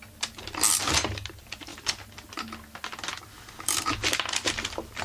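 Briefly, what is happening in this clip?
Metal clinks, knocks and scrapes of a three-arm puller and wrench being worked on the flywheel of a Husqvarna 44 chainsaw, with the puller hard to get a grip with on the stuck flywheel.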